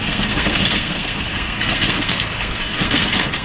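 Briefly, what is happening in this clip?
Golf cart driving along, its motor running steadily under a low hum, with scattered rattles and knocks as it rolls over the paving.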